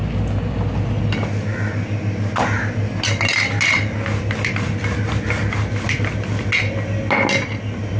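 Wooden rolling pin rolling out a stuffed paratha on a stone counter, with a few sharp knocks and clinks as it strikes the surface, the loudest about a third of the way in and again about three-quarters through, over a steady low hum.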